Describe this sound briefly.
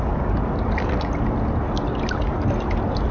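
River water lapping and trickling among the rocks of a riprap bank, over a steady low rumble.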